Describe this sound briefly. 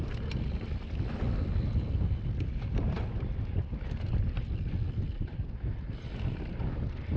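Mountain bike ridden hard over a dirt trail: wind buffeting the microphone, with tyre noise and frequent short clicks and rattles from the bike.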